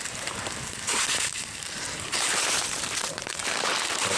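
Campfire crackling, with bursts of hissing from bannock frying in oil in a small cast iron pot set in the coals. A quick run of sharp clicks comes about two thirds of the way through.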